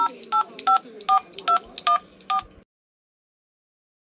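Telephone keypad touch-tones (DTMF): seven short two-tone beeps in quick, even succession, about two and a half a second, over faint room tone. The sound cuts off a little under three seconds in.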